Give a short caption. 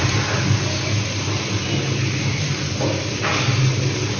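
Pepper rasam frothing at a simmer in an aluminium pot: a faint, even hiss of bubbling over a low, steady hum.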